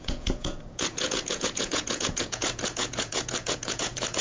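Hand-held metal flour sifter being worked to push flour, cocoa and sugar through its mesh: a rapid run of light metallic clicks and taps, a few at first, then many a second after about a second in.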